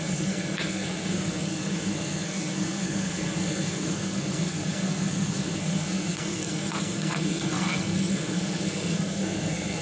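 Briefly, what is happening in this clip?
Steady mechanical hum with a hiss, as from a kitchen fan or appliance running. Over it come a few sharp clicks of kitchenware against a metal bowl as sauce ingredients are added.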